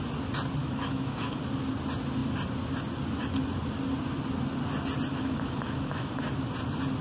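Felt-tip marker writing on the bare wood of a turned bowl's foot: many short scratchy strokes, over a steady low hum.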